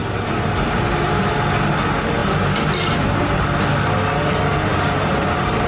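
Steady hum of a kitchen fan motor with an even hiss over it, and a single light clink about two and a half seconds in.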